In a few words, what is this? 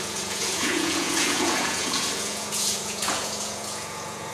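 pouring water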